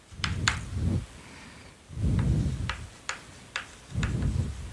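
Chalk writing on a blackboard: irregular sharp taps as the chalk strikes the board, with short low strokes in between.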